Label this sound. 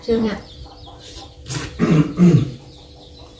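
bird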